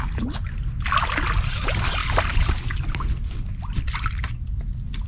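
A hooked black drum splashing at the water's surface as it is reeled in to the bank, with a burst of heavier splashing about a second in, over a steady low rumble.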